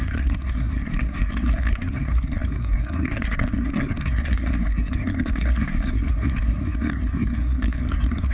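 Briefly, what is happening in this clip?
Steady, loud wind rumble on a bike-mounted camera's microphone, mixed with the tyres of a mountain bike rolling over a loose gravel track.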